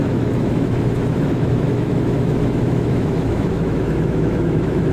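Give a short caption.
Farm tractor engine running steadily, heard from inside the cab.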